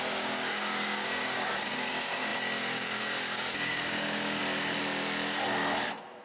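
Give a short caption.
DeWalt cordless power saw cutting through a drywall partition, with a vacuum running at the cut to pull away the dust.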